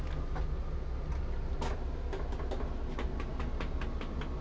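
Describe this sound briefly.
Steady low machine hum with several held tones.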